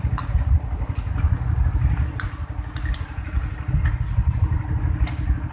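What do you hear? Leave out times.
Crunching and sucking sounds of a person eating grilled field crab by hand, with many small sharp cracks scattered throughout, over a steady low rumble.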